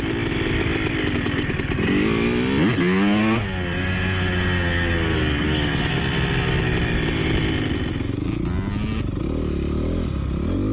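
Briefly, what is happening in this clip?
Dirt bike engine being ridden hard on a trail, its pitch repeatedly climbing as the throttle opens and dropping back between gears and corners.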